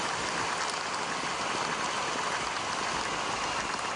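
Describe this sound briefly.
Steady rushing wind and road noise on the action camera's microphone from a Honda CB400 Super Four being ridden, with its inline-four engine running underneath.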